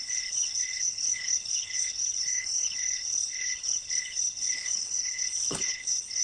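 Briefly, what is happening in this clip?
A chorus of night insects calling steadily.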